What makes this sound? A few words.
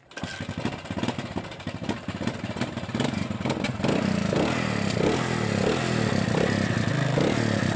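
motorcycle engine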